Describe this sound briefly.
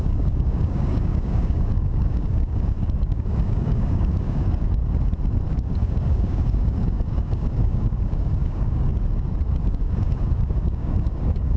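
Steady, loud low rumble of wind buffeting the microphone of a camera mounted on a hang glider in flight, from the airflow of its gliding speed.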